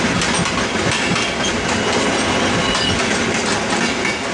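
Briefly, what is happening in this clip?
Moving EN57 electric multiple unit heard from on board: wheels clattering over rail joints and points in quick irregular runs, over a steady rolling noise.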